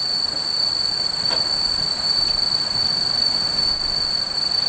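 Crickets trilling in one steady high-pitched note, over the crackle and rustle of a wood campfire being poked with a stick, with a few faint ticks.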